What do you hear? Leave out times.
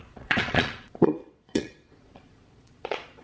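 Office chair assembly handling noises: plastic packaging crinkling, sharp clicks and clatter of the metal hardware and plastic chair parts, and a few dull thuds as the parts are set down and moved.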